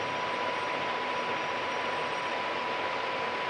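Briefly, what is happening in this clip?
3D holographic LED fan display spinning at speed.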